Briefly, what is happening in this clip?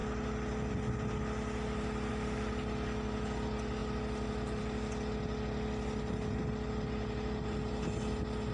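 Caterpillar wheeled excavator's diesel engine running at a steady speed as the machine digs and swings, a constant drone that never changes in level.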